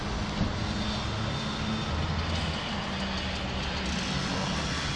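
Steady city street traffic noise with a low engine hum.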